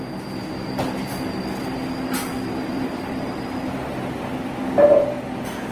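Steady mechanical hum with a few held tones, with a brief louder sound about five seconds in.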